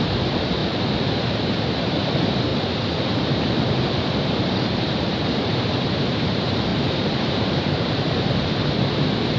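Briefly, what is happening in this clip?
Muddy canal water rushing and churning white through a culvert under a road bridge: a steady, unbroken rush of water.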